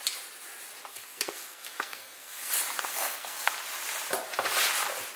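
Hands handling an open-face helmet, the padded liner and shell rustling and rubbing, with scattered small clicks and knocks. The rustling grows louder from about two and a half seconds in to about five and a half.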